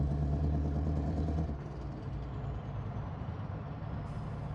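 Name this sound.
truck engine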